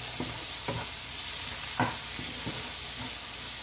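Swiss red chard sizzling steadily in a frying pan, nearly cooked, while a wooden spatula stirs and scrapes it, knocking against the pan several times, most sharply about halfway through.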